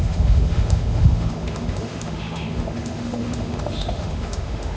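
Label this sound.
hair grooming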